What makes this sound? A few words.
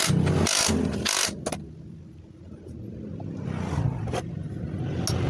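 impact wrench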